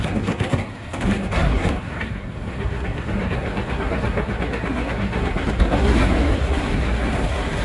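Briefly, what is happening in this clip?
Heavy crushing or shredding machinery running with a steady, noisy mechanical sound.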